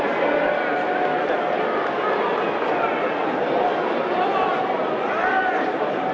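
Stadium crowd at a rugby match: a steady hubbub of many voices, with indistinct individual shouts and calls rising out of it now and then.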